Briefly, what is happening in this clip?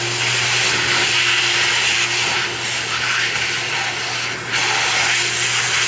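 Shop vac switched on and running steadily, its hose nozzle sucking dirt and paper towel out of the intake and exhaust ports of a Briggs & Stratton V-twin engine, with several brief louder rushes of air.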